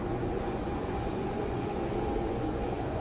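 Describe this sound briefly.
MTR Tung Chung Line electric train moving along an underground station platform behind platform screen doors: a steady rumble with a motor whine running through it.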